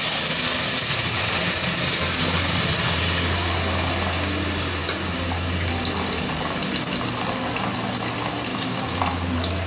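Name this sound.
sizzling liquid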